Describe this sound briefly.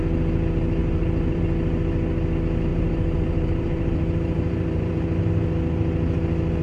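Heavy-equipment diesel engine idling steadily at a constant pitch, heard from inside a wheel loader's cab.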